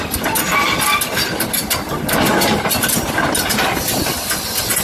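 Caterpillar tracked excavator's diesel engine running as the machine drives up the ramp onto a lowboy trailer, with repeated sharp clanks from its steel tracks.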